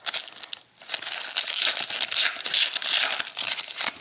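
Foil trading-card pack wrapper crinkling and crackling as it is torn open and peeled back by hand. It comes in quick, sharp crinkles, with a brief lull just under a second in.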